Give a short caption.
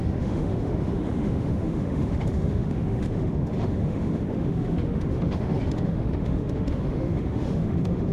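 Truck driving steadily along a highway: a constant low rumble of engine and road noise with a faint steady hum.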